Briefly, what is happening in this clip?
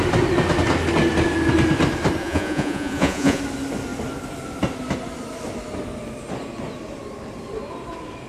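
Seibu 2000-series electric train passing close by as it brakes into a station.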